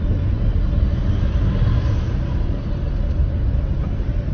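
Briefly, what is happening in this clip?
Busy city street traffic heard from a moving car: a steady low rumble of engines and tyres, with a few short horn toots from other vehicles.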